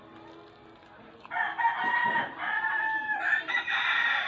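Rooster crowing loudly: one long crow that starts about one and a half seconds in and lasts about three seconds.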